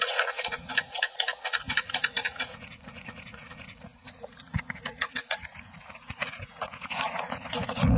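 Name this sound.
hammer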